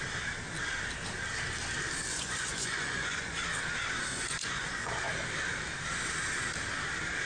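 A few small, sharp clicks of steel tweezers touching the parts of an Omega 600-calibre watch movement, the loudest about four seconds in, over a steady background hiss.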